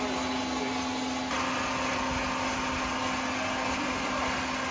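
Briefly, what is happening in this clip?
Sawmill machinery running.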